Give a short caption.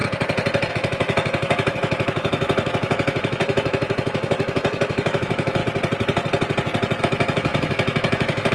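Walk-behind power trowel's small gasoline engine running steadily under load, a loud, fast, even pulsing heard close up, while it floats the fresh concrete slab.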